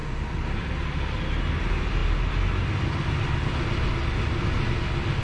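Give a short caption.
DAF truck's diesel engine running steadily at low speed as the truck creeps along a ferry's vehicle deck, a continuous low rumble.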